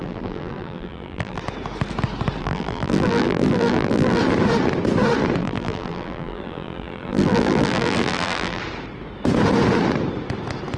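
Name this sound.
firework cake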